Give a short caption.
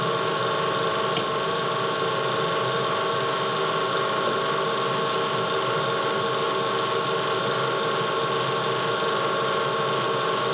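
A steady machine-like hum with a constant high whine on top, holding one level without change.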